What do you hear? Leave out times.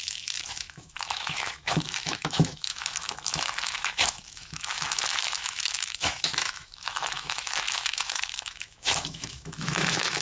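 Bead-filled crunchy slime squeezed and kneaded by hand, crackling and popping densely in waves with short pauses between squeezes.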